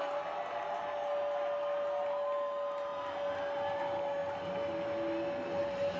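Football stadium crowd noise during a goal celebration, with one long steady high note sounding over the crowd and a shorter higher note joining briefly a couple of seconds in.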